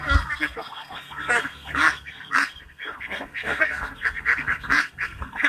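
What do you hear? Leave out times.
A large flock of domestic ducks calling together, many short calls overlapping without a break.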